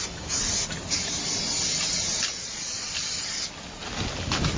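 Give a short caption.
Aerosol spray-paint cans spraying in bursts.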